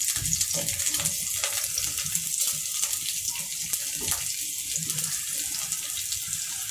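Chopped ginger, garlic and green chilli sizzling steadily in hot oil in a wok. A wooden spatula stirs them at first.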